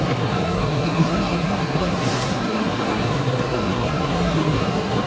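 400-model flat-die wood pellet mill running steadily under load as it is fed sawdust: a loud, continuous mechanical drone with a low hum.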